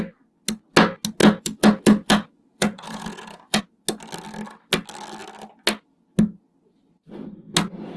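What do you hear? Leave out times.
Small magnetic balls clicking sharply and irregularly as they snap together one by one, with a few stretches of softer rattling between the clicks.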